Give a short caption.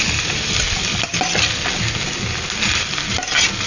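Cooked basmati rice sizzling in hot ghee as it is stirred, with a few sharp taps and scrapes of a spatula against the pan.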